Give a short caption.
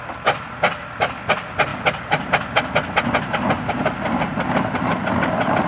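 1912 Aveling & Porter steam roller's chimney exhaust beats as it sets off, working at a low 100 lb steam pressure.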